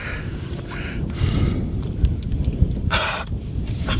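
A man's strained breathing and grunts as he clambers down, with a sharp breath a little after three seconds in, over a low rumble of handling noise on the hand-held camera's microphone.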